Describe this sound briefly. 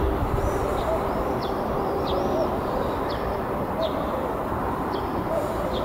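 Small birds chirping in short, high, scattered notes, with a low repeated cooing like a pigeon's underneath.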